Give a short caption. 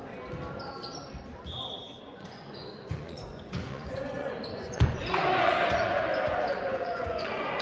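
Volleyballs being hit and bouncing on a hardwood gym floor: scattered thuds that echo in the large hall, mixed with players' shouts and chatter.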